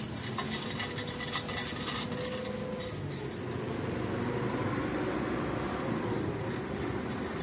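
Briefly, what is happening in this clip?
Busy roadside truck-workshop ambience: steady street and vehicle noise with scattered clicks and knocks of hand work on metal.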